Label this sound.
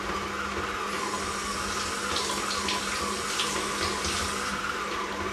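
water tap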